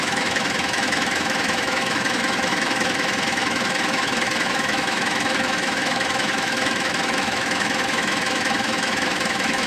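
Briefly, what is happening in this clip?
Wheel loader's diesel engine running steadily.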